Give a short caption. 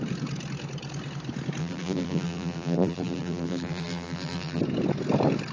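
North American T-6 Texan's nine-cylinder Pratt & Whitney R-1340 Wasp radial engine idling with a steady low drone, broken by irregular short louder bursts.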